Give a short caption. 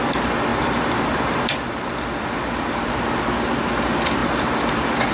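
Small sharp clicks of an ESP8266 ESP-12 module's metal shield and edge pads against the bent header pins of a solderless adapter board as it is pressed into place. There are two clicks.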